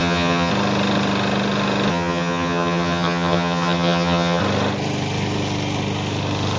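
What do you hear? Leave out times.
John Deere walk-behind lawn mower engine running steadily, its note shifting slightly a few times.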